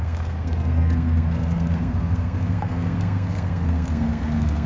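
Long-coated German Shepherd chewing and gnawing raw meat on the bone, with faint scattered clicks of chewing. A low steady engine-like hum runs underneath and is the loudest part.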